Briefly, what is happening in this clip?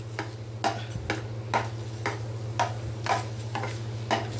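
Metal slotted spoon stirring thick ragi halwa in a metal pan.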